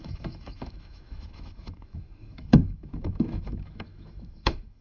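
Round plastic deck hatch on a Galaxy Cruz Fisher tandem kayak being closed: small knocks and rustles as the hatch is handled, then two sharp plastic clicks, one a little before the middle as the lid snaps shut and one near the end as its centre latch is turned.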